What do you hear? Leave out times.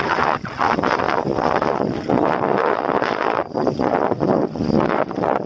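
Wind blowing across the microphone, a loud, steady rushing noise.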